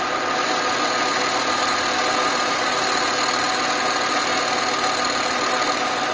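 Bridgeport milling machine running, its end mill cutting the top face of a cast model steam-engine cylinder, a steady machine noise with several steady tones throughout.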